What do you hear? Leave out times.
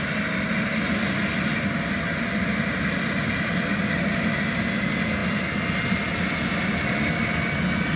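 Eurocopter EC155 medical helicopter's twin turboshaft engines running up during start-up.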